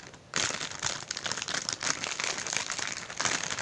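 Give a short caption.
Thin plastic wrappers crinkling as they are pulled off individually wrapped mamon sponge cakes.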